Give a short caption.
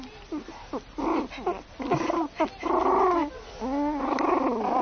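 Young toy poodle puppies whimpering, a run of short whines and squeaks that bend up and down in pitch, some overlapping.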